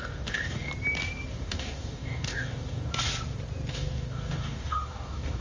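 A person whistling a meandering tune of short, clear notes that slide up and down, drifting lower toward the end. A few footsteps crunch on dry leaves and sand.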